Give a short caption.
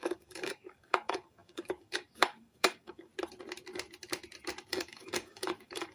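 Rapid, irregular light clicks and taps of small parts being handled and fitted into a rechargeable emergency light during reassembly.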